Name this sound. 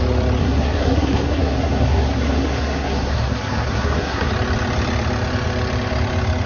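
skid steer engine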